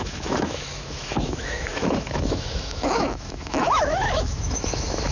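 Padded fishing tackle bags being handled and opened: a few knocks and rustles with several short squeaks that rise and fall in pitch.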